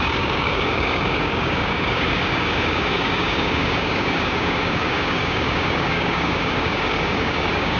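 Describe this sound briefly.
Tractor-powered wheat thresher running steadily while wheat sheaves are fed into it: a continuous loud mechanical din of the tractor engine and the spinning threshing drum.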